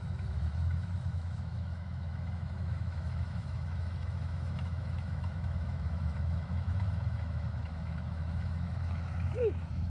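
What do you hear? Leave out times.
Kubota DC-105X combine harvester's diesel engine running steadily at a distance, slowly getting louder as the machine comes nearer.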